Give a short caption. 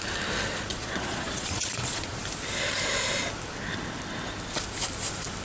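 Paper and lace craft scraps being rummaged and handled on a table.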